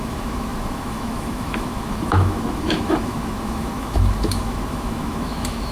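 A few light plastic and metal clicks and soft knocks from handling Kelvin clip test leads as they are clamped onto a resistor, with dull bumps about two and four seconds in, over a steady low room hum.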